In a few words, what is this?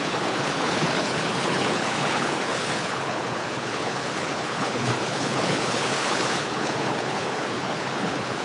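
ocean waves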